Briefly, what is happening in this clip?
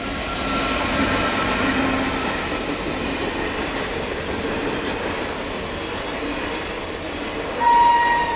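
Indian Railways mail train coaches passing close by with a steady rumble and wheel clatter.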